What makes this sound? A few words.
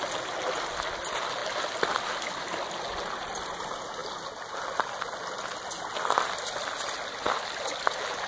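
creek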